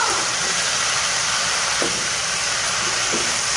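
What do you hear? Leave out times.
Red amaranth leaves (lal saag) sizzling in oil in a hot metal kadai, with light spatula knocks against the pan.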